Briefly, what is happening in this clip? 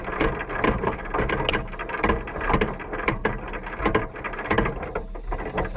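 Close, dense rustling and clicking of a quarter midget's seat-belt harness being handled in the cockpit, with fabric and hands brushing near the onboard microphone.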